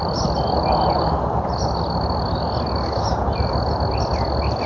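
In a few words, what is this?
insects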